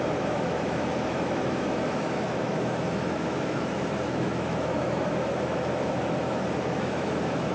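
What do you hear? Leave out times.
Pitts biplane's engine and propeller droning steadily in flight, with rushing wind, heard from inside the cockpit.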